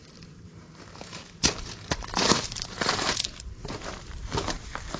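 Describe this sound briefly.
Crunching and crinkling work noise on gravel, with several sharp knocks.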